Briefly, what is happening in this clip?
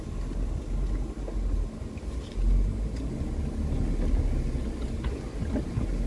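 Jeep Wrangler's engine running steadily at low speed over rough off-road ground, heard from inside the cab.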